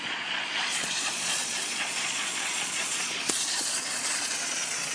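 Water jet spraying from a hose nozzle onto muddy ground: a steady hiss. One short click about three and a half seconds in.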